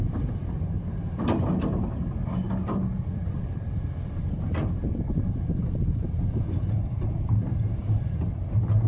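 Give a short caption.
Hitachi ZX890 crawler excavator's diesel engine running steadily, with repeated louder surges as the engine takes load while the hydraulics swing the boom and curl the bucket. There are a few sharp clanks.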